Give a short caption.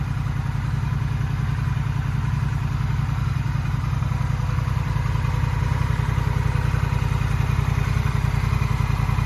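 2021 Honda Rebel 1100 DCT's 1,084 cc parallel-twin engine idling steadily.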